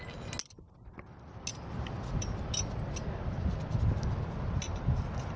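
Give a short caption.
Aluminium climbing carabiners and gear on a harness rack jangling and clinking as a sling is clipped to protection, in several clusters of clinks.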